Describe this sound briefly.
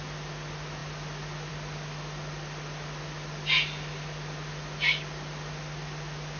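Eurasian eagle-owl chicks giving short, hoarse, rasping calls, the young owls' food-begging call.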